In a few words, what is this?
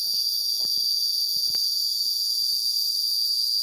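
cicada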